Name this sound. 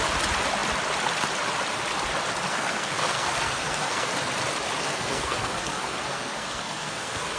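stream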